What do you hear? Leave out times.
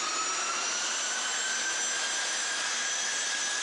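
Canadair CRJ-200 regional jet's General Electric CF34 turbofans running on the ground.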